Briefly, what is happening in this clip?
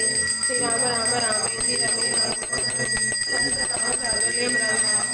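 A ritual bell ringing continuously, its high ringing tones steady and unbroken, with voices beneath it.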